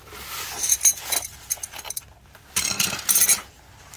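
Metal hand tools clinking and clattering: one sharp clink about a second in, a few lighter clicks, then a short burst of clinks around three seconds in.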